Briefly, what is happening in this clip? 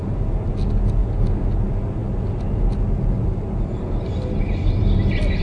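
Steady low rumble of a car's road and engine noise heard inside the cabin while driving on a slushy, snow-covered road.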